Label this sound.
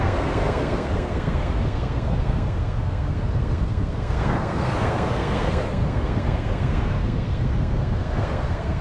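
ocean waves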